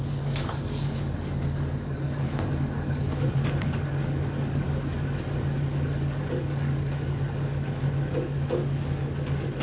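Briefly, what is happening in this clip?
ThyssenKrupp traction elevator heard from inside the car: scattered clicks.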